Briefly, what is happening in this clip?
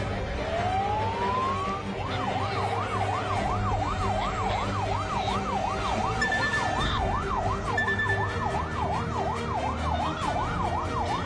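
Fire engine siren heard from inside the cab. It switches between a slow rising-and-falling wail and a fast warbling yelp.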